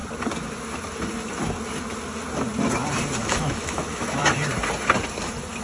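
A mass of honey bees buzzing, agitated as their nest is disturbed, with a few faint clicks.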